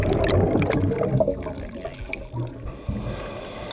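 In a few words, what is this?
scuba bubbles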